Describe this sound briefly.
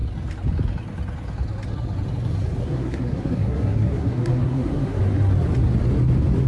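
A refrigerated light truck's engine idling: a steady low hum that grows steadily louder as it is approached.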